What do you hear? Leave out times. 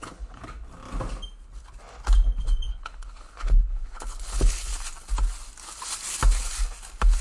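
Plastic-wrapped trading card starter packs being handled and set down in a stack on a table: a run of clacks and knocks.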